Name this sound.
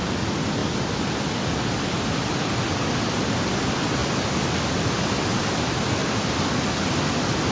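waterfall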